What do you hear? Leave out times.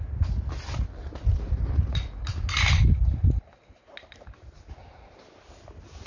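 Toy blocks clicking and clacking as they are picked up and set down on a foam play mat, in scattered sharp taps.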